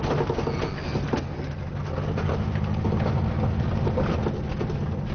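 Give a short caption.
1974 Volkswagen Super Beetle's air-cooled flat-four engine running steadily in first gear, heard from inside the cabin while driving, with scattered rattles and clicks over the low engine hum.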